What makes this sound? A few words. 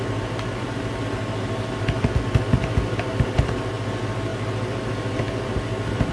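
keyboard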